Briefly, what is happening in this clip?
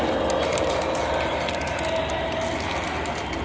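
Lionel O-gauge passenger train, an Amtrak diesel pulling Santa Fe streamlined passenger cars, rolling past close by: a steady rumble of wheels and motor on the track with many light clicks, easing off slightly as the cars go by.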